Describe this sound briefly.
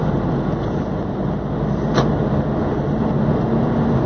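Volkswagen Constellation 24-280 truck's diesel engine running steadily as the truck drives slowly through town.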